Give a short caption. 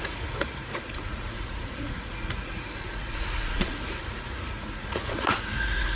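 Cardboard boxes of building-block toy sets being handled and set down on a floor.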